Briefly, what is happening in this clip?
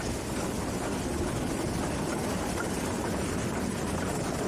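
Antique apple cider mill running, driven by a steam engine.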